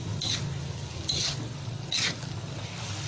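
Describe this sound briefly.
A spatula scraping and tapping against a wok as eggplant pieces are stir-fried, in irregular strokes throughout.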